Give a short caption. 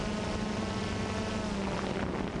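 Small quadcopter drone's motors and propellers giving a steady buzzing whine, its pitch wavering up and down as the drone manoeuvres.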